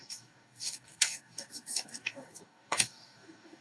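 Light, irregular clicks and taps, with two sharper clicks about a second in and about three seconds in.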